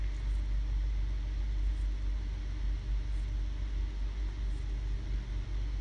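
Steady low rumbling hum of background noise with no speech, level and unchanging throughout.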